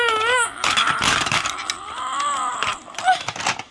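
A young child's drawn-out whining voice, high and wavering in pitch. It comes once near the start and again more faintly about two seconds in. In between there are a few sharp plastic clicks from a toy truck being handled.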